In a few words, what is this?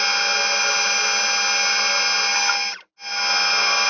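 drill press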